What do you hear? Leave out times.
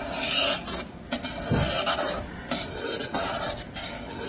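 Metal spoon stirring and scraping through thickening clear glue and activator in a plastic bowl.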